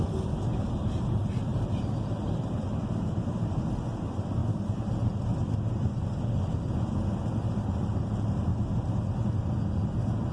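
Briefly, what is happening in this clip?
Steady low rumble of road and tyre noise inside a Chevrolet car's cabin, driving on a wet road in the rain.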